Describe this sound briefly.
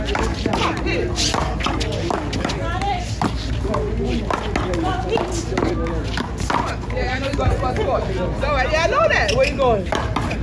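One-wall paddleball rally.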